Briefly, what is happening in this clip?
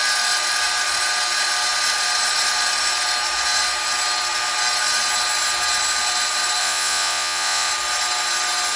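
Electric wet tile saw running.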